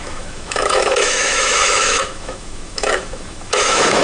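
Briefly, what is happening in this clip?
Rotary-dial telephone being dialed.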